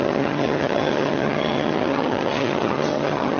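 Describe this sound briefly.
London Underground battery-electric locomotives hauling an engineering train of flat wagons through a Tube platform: a steady rumble and clatter of wheels on rail, with a drawn-out whining tone that slowly rises in pitch.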